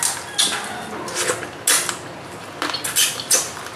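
Close-up eating sounds from crab and shrimp eaten by hand: about half a dozen sharp, wet clicks and crackles at irregular intervals, the loudest about two seconds in.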